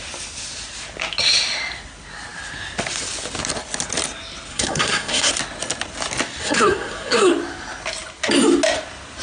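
Plastic clothespins clicking and rattling against each other as a hand rummages through them in a cardboard box. A few sharp, louder sounds come in the second half.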